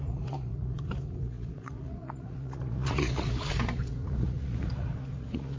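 A steady low hum aboard a bass boat over rumbling wind and water noise, with a few light knocks and a short burst of rushing noise about three seconds in.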